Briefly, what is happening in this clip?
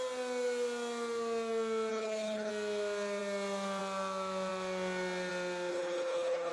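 Sentry 15V1T single-tone rotating tornado siren sounding the attack signal in a routine test.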